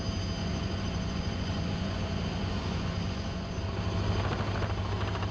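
Front-loading washing machine whizzing steadily on a fast spin, a constant droning hum, with a brief rapid rattle about four and a half seconds in.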